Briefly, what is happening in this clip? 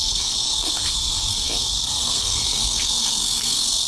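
Steady high-pitched insect chirring.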